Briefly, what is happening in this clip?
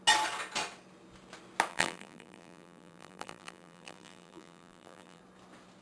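Utensils clinking, knocking and scraping against a ceramic slow-cooker crock as chilli is made.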